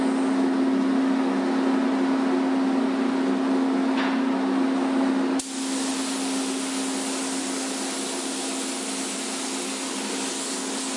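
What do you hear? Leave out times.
Gravity-feed paint spray gun hissing with compressed air as it sprays paint, over a steady low hum. The hiss breaks off briefly a few times between passes.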